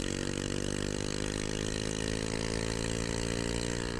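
Suzuki Shogun motorcycle's single-cylinder four-stroke engine running with no exhaust muffler, a loud open-pipe note held at a steady pitch while riding.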